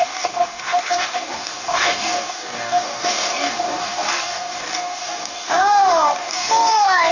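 Wrapping paper crackling and tearing as a child rips open a present, in irregular rustles. About five and a half and six and a half seconds in, a child's voice gives two loud high-pitched rising-and-falling calls.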